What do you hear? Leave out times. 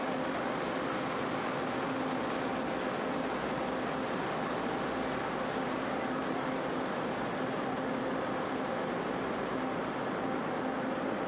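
Steady, loud mechanical rumble and rushing noise with a constant hum. It holds unchanged throughout, with no distinct events.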